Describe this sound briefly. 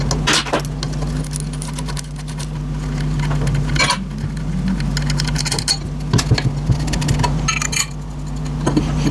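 Small metal parts and hex keys clinking and clicking as a drill grinder is taken apart on a metal bench: scattered sharp knocks and rattles as fasteners are undone and castings and parts are lifted off and set down, over a steady low hum.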